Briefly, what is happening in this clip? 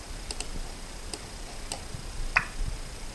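Sparse light clicks, about ten at uneven intervals over a low steady hiss.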